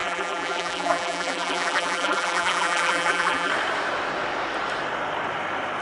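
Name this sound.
ocean surf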